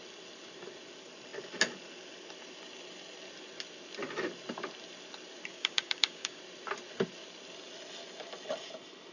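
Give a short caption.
Spatula stirring a thick meat-and-chili-paste sauce in a stainless steel saucepan on the stove.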